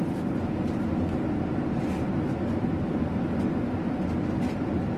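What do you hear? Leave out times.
Steady drone of an airliner cabin in flight: engine and airflow noise, deepest and strongest low down, with a few faint ticks now and then.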